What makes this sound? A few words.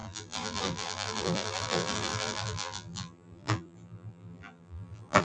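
sewing machine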